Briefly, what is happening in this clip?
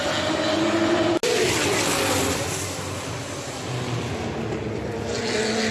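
Racing car engines going past at speed on the straight, a high engine note falling in pitch as a car passes.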